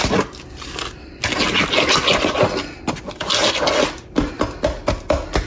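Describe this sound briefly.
Wire whisk beating a thick butter, sugar and egg-yolk mixture in a plastic bowl: quick, irregular scraping and clicking strokes.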